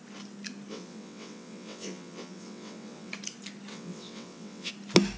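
Close chewing and mouth clicks of someone eating chili-tossed pork intestines, over a steady low hum. Just before the end a metal spoon knocks sharply against the ceramic plate as he scoops more.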